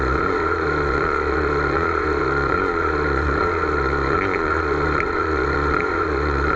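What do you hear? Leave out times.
Steady engine drone, even in level.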